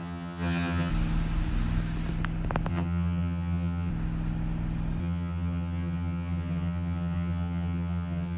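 A motor running steadily with a low, even hum. A few faint clicks come about two and a half seconds in.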